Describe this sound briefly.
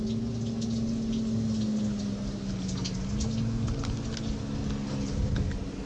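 An engine idling steadily, its hum wavering slightly in pitch.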